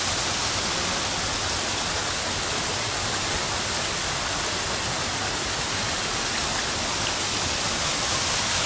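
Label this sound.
waterfall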